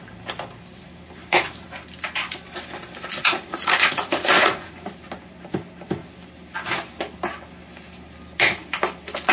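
Tools and small metal parts clinking and clattering on a workbench while a power washer is being dismantled. The knocks come irregularly, in a busy run about one and a half seconds in and another near the end.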